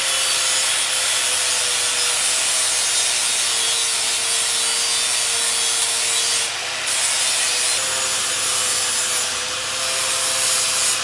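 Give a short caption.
Corded electric angle grinder with an abrasive disc grinding spot-weld bumps off a generator's steel frame: a steady motor whine over a dense grinding hiss.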